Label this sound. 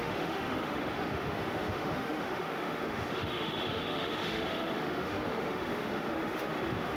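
background noise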